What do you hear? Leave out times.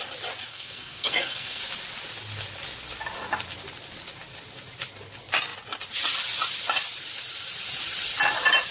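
Egg and tomato stir-fry in a wok: a metal spatula clicks and scrapes against the pan while the food sizzles.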